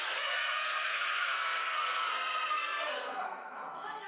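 A crowd of young children shouting and cheering all at once in high voices, dying down about three seconds in.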